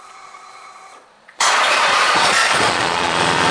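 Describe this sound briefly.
Harley-Davidson SuperLow's air-cooled V-twin engine starting.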